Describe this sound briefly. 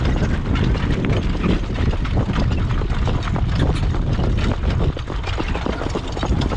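Steady rumble of wind on the microphone of a harness horse's jog cart moving along a dirt track, with the horse's hoofbeats and the cart's rattle heard as many short sharp clicks.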